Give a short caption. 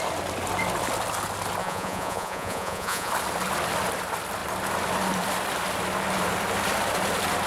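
Off-road vehicle engine running and revving up and down, under a steady rushing noise.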